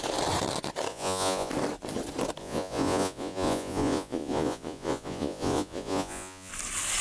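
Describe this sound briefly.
Close-miked biting and chewing of soft, powdery freezer frost and frosted ice: a steady run of crisp, squeaky crunches as the frost is bitten and packed between the teeth.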